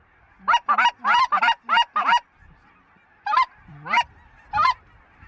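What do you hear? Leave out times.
A flock of geese honking overhead, many short calls in quick succession.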